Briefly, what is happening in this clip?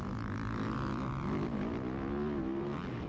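Motocross bike engine revving hard.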